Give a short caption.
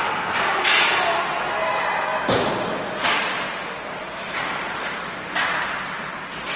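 Ice hockey play in a rink: several sharp knocks and thuds of sticks and puck, some against the boards, each echoing in the arena, with voices in the background.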